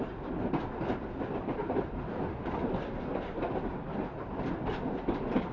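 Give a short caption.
Railway carriage running along the track, heard from an open carriage window: a continuous rumble of wheels on rail with many sharp, irregular clicks.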